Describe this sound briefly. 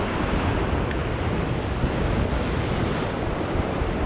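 Rough sea surf churning and breaking against shoreline rocks, a steady loud rush of water, with wind buffeting the microphone.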